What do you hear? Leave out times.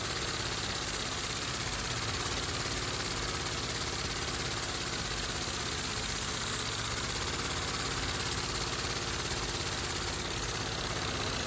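Inline three-cylinder Lego vacuum engine running, its plastic parts clattering over a steady rush of air.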